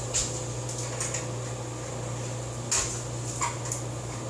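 Horizontal window blinds being closed, giving a few scattered clicks of the slats and mechanism over a steady low hum.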